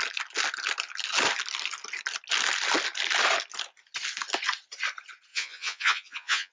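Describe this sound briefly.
Paper and clear plastic packaging crinkling and rustling in irregular bursts as it is unwrapped by hand.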